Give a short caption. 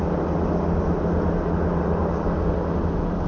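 Diesel multiple-unit railcar train running away along the track.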